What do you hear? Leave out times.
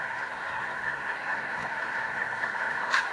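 Simulated diesel engine sound from a Tsunami sound decoder, played through the small onboard speaker of an HO-scale RS10 model locomotive running slowly. The engine sound is steady and thin, growing gradually louder as the locomotive comes closer, with light clicks and rattles from the wheels on the track.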